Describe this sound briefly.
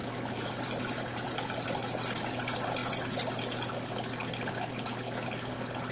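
Water trickling and splashing steadily down a small plaster model waterfall, with a steady low hum underneath.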